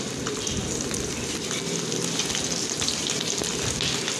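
Cubes of egg paneer frying in hot mustard oil in a kadhai: a steady sizzle with fine crackling.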